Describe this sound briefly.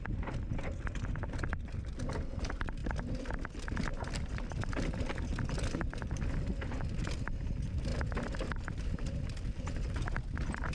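Mountain bike ridden fast down a rocky trail: tyres and frame clattering over rocks in quick uneven knocks, over a heavy rumble on the microphone.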